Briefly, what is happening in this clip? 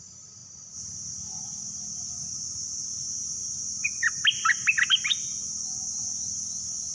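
Stripe-throated bulbul singing.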